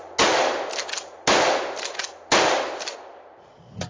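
Three shots from a short mag-fed pump-action shotgun with an 8-inch barrel, about a second apart, each report trailing off. A few sharp clacks follow each shot as the pump is worked to eject the spent hull and chamber the next shell.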